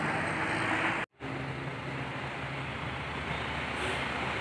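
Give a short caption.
Buses passing.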